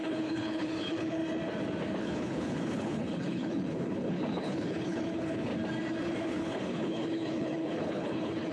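Double-stack container well cars of a long intermodal freight train rolling past: a loud, steady rumble of steel wheels on rail, with a steady hum running through it.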